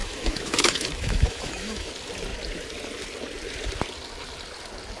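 Water trickling and running through a concrete culvert in a steady flow, with a brief hissing burst about half a second in.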